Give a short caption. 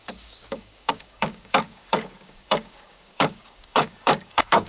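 Hand tools knocking on wood.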